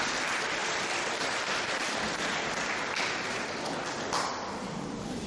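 Audience applauding: dense, steady clapping from a crowd of many hands.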